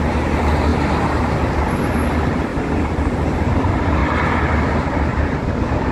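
Road traffic from cars passing on a street, swelling as one car goes by about three and a half to four and a half seconds in, with wind rumbling on the microphone.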